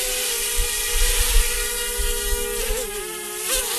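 Micro Drone quadcopter's four small motors and propellers whining steadily as it hovers, trimmed in and stable; the pitch wavers a little near the end.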